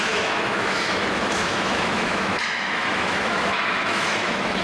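Ice skates scraping and swishing on rink ice, with one sharp clack about two and a half seconds in.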